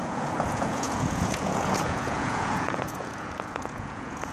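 A car passing on the street, its road noise swelling and easing off about one to two seconds in, with scattered light clicks and rattles from bicycles being walked across the road.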